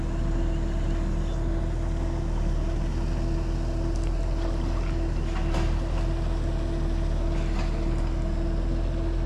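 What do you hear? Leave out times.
Steady mechanical motor drone with a constant hum and a deep rumble, unchanging throughout, with a few faint ticks over it.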